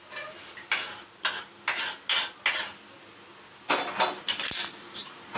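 A metal spoon scraping and clinking against a pan and a steel plate in a run of short strokes, then a few more after a brief pause with one sharp, ringing clink: dry-roasted neem flowers being scooped out of the pan.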